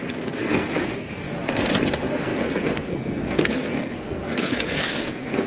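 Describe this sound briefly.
Norco Sight mountain bike riding fast down a dirt trail strewn with leaves: tyres rolling and hissing over the dirt, wind rushing on the action-camera microphone, and the odd sharp click or rattle from the bike. The hiss swells several times as the bike speeds up or carves through turns.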